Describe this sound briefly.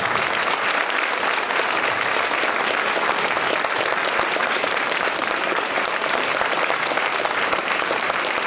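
An audience applauding steadily.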